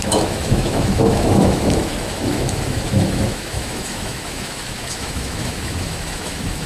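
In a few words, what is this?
thunderstorm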